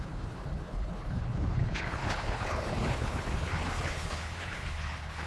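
Jeep engine running as it drives into a shallow river crossing, with a rush of splashing water starting sharply about one and a half seconds in and dying down near the end.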